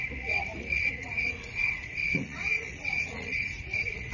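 A cricket chirping steadily, about two and a half chirps a second at one high pitch, with a short soft thump near the end.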